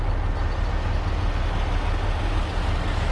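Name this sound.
tractor engine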